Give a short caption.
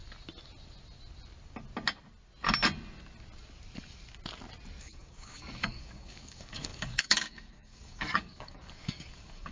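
Metal clinks and clanks from a speed dolly and its lever bar being worked under a car's wheel: irregular separate knocks.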